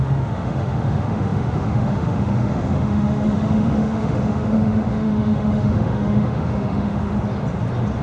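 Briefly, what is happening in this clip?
Steady low rumble of vehicle noise, with a low engine hum that comes and goes.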